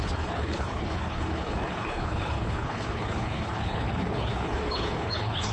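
Birds chirping, short high calls starting about three and a half seconds in and a quick trill near the end, over a steady low rumble.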